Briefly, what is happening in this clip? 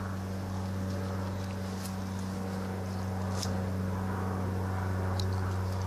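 Steady drone of an aircraft engine overhead.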